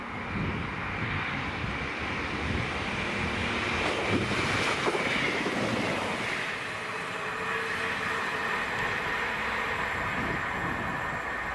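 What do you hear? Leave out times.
Class 158 diesel multiple unit running through the station without stopping.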